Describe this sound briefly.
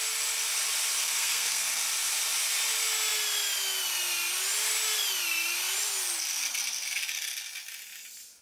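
Corded electric drill boring down into a laminated wooden keel.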